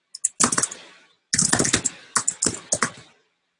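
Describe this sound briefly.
Typing on a computer keyboard: quick runs of key clicks in bursts, separated by short pauses.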